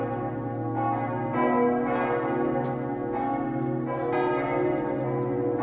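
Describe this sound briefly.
Several church bells of the Lourdes basilica tower ringing together for mass, a continuous overlapping run of strikes on different pitches, each stroke ringing on into the next.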